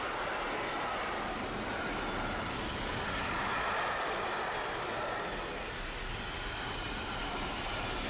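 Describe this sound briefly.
Electric locomotive passing close by at the head of a long container freight train.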